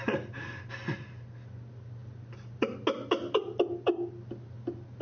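A man laughing: a quick run of short laughs, about four a second, in the second half, each dropping in pitch, over a steady low hum.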